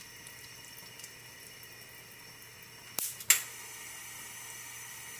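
Pot of chicken egg-drop soup simmering on a gas burner: a steady low bubbling hiss. About three seconds in come two sharp knocks a third of a second apart, the second much louder.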